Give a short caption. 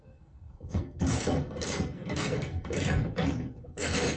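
Socket ratchet wrench with an extension clicking in short back-and-forth strokes as it loosens the bolt holding a fluorescent light fixture's ballast.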